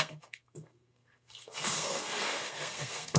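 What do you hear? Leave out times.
Heavy cardboard shipping box being worked loose and slid off a plywood crate: several separate stretches of cardboard scraping and rustling, with scattered knocks and taps.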